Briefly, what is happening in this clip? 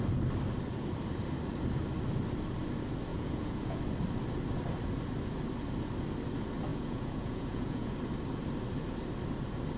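Nissan Diesel KC-UA460HSN city bus running, a steady engine and road rumble.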